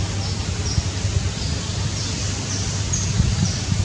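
Outdoor ambience: a steady low rumble of wind on the microphone, with a series of high, short chirps repeating about twice a second.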